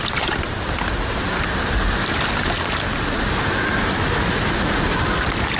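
A Tristan thrush bathing in a shallow pool, its wings splashing the water, over a steady rush of water with a few sharper splashes.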